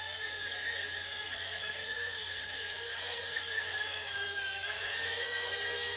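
R010 mini quadcopter drone's motors and propellers whining steadily in flight. The pitch wavers slightly, dipping briefly about four and a half seconds in and then rising again.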